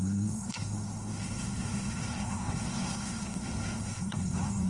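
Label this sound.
motor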